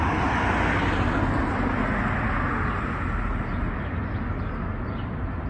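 Street traffic: a vehicle passing by, swelling over the first second or two and fading away by about four seconds in, over a steady low rumble of the city.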